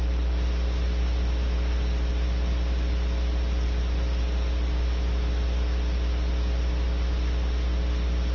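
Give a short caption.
Steady electrical mains hum from the nest-camera audio: a strong low drone with a few fainter higher tones over an even hiss, unchanging throughout, with no sounds from the owl.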